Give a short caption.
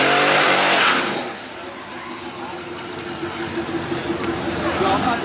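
Cars and trucks accelerating away one after another, their engines revving up and dropping in pitch through gear changes.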